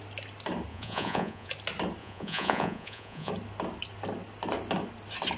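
A slotted spatula stirring thick, creamy butter chicken curry in a nonstick pan, with quick repeated squelching scrapes, about two to three a second. A steady low hum runs underneath.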